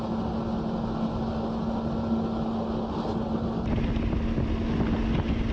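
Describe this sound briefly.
Jet ski engine running steadily at cruising speed, with the rush of water and wind on the microphone.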